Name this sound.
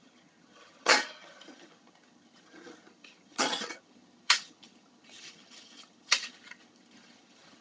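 dishes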